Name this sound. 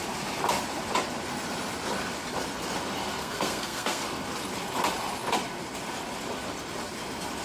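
train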